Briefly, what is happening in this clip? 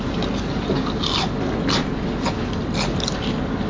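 Crisp crunching of food in a series of irregular clicks and short crackles.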